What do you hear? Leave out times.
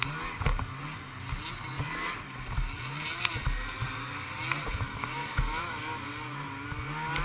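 Snowmobile engine heard from the rider's seat while riding, its revs rising and falling several times over rough, rutted snow, with irregular low buffeting on the microphone throughout.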